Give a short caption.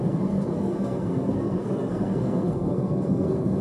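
Steady road noise of a car driving, heard from inside the cabin: an even rumble of tyres and engine at a constant speed.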